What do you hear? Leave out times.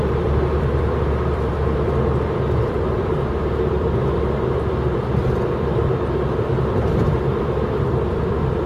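Steady road noise of vehicles travelling at speed: a continuous engine and tyre drone with a low rumble and no sudden events.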